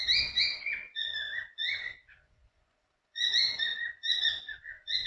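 Cockatiels calling: quick strings of short, shrill chirps in two bouts, with a pause of about a second between them.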